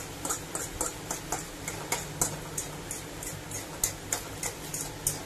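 Hot oil crackling and popping in irregular sharp ticks, about three or four a second, as boiled noodles coated in cornflour shallow-fry in a kadai. A low steady hum runs underneath.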